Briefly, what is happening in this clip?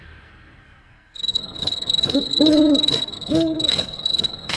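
Night-time ambience: an owl hooting a few times over a steady high cricket trill.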